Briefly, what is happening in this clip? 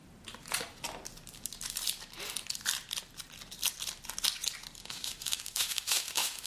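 Foil wrapper of a hockey trading-card pack crinkling and tearing as it is pulled open by hand.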